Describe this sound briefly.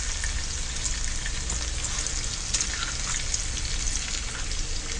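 Triggerfish fillets frying in hot butter and oil in a pan: a steady sizzle with small crackles throughout.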